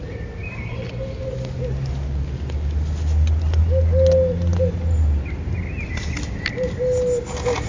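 A dove cooing: groups of short, low, slightly arched notes repeated several times, over a low rumble that swells and fades around the middle.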